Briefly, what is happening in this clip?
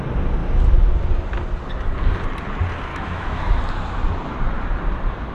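Street traffic.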